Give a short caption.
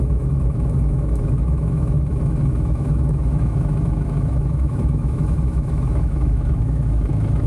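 BMW motorcycle engine running steadily while riding.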